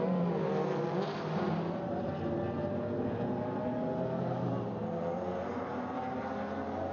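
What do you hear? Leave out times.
Several racing car engines on the circuit, overlapping and continuous, their pitch climbing and dropping as the cars accelerate, shift and lift through the corners.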